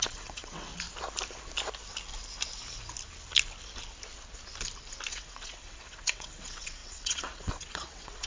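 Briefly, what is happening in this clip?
Close-miked eating by two people: chewing and biting into puri and rice, with many short, scattered wet mouth clicks. Fingers mixing rice on steel plates can also be heard.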